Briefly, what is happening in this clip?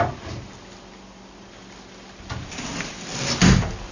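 A few scattered knocks and scuffs.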